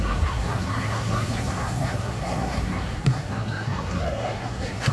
Parque Benito Juárez
Street food vendors
Siquichum, Guatemala, 1 July, 18:24